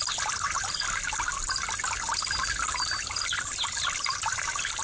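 Water trickling and bubbling steadily, a busy pattern of small quick gurgles.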